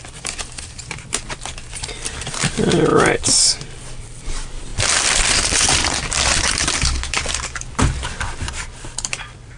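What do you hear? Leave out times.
Trading cards in plastic sleeves and top loaders being handled and set down on a mat: plastic rustling and crinkling with scattered light clicks, over a faint steady low hum.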